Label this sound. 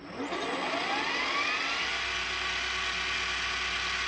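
lathe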